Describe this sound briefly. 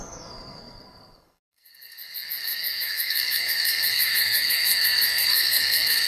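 Birdsong.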